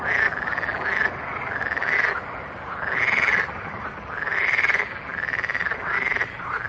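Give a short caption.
Frogs croaking.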